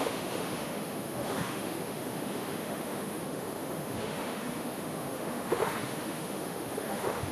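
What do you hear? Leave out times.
Steady outdoor background noise with a constant high hiss, broken by a few brief louder rustling swells.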